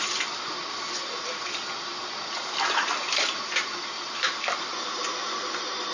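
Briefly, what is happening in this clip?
Water splashing as it is poured from a metal bowl of rinsed rice into a pot.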